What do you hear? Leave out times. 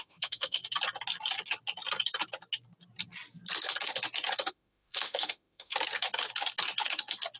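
Computer keyboard typing in quick runs of keystrokes, with a couple of short pauses.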